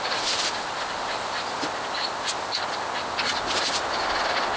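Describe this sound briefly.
Mounting bolts on the outdoor unit's feet being tightened by hand: irregular clusters of light metallic clicks and scrapes from the wrench and bolts, over steady outdoor background noise.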